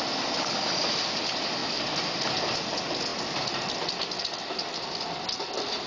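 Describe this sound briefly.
Train running past on its tracks with a steady clatter, slowly fading.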